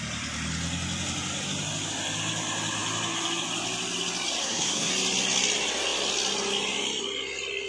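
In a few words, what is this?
truck engine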